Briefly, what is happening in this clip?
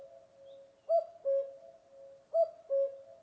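Common cuckoo calling its two-note "cuck-oo".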